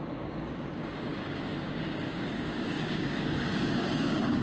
Soundscapes > Urban
Car passing by, recorded with a mobilephone Samsung Galaxy S25, recorded in windy and rainy evening in Tampere suburban area. Wet asphalt with a little gravel on top and car had wintertyres
tyres, car, city, driving